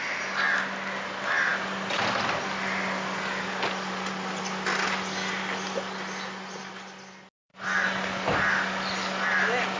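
Outdoor street ambience: crows cawing over a steady low hum, with a few sharp clicks. The sound cuts out completely for a moment about seven seconds in, and raised voices or calls follow near the end.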